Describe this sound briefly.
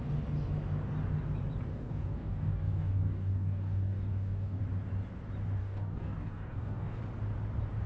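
A vehicle engine idling steadily while parked, a low even hum. It is left running to recharge the battery.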